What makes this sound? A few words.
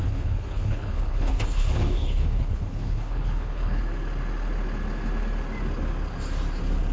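truck engine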